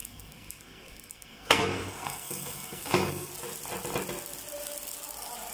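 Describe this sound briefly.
Square of oiled msemen dough sizzling on a hot cast-iron griddle.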